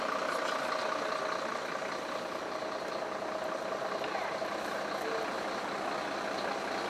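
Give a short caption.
Mercedes-Benz fire engine's diesel engine idling, a steady hum with a constant tone running through it.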